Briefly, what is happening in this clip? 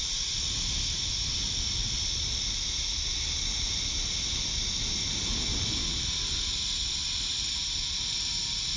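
Zipline trolley pulleys running fast along the steel cable.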